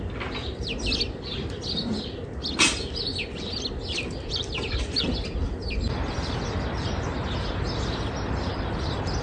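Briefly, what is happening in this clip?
Small birds chirping again and again over a faint, steady outdoor hiss.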